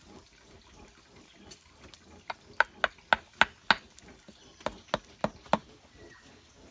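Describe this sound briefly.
Hands rubbing and patting damp sand in a round sand-casting mould, a soft continuous scratchy rustle.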